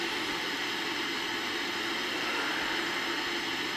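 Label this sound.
television static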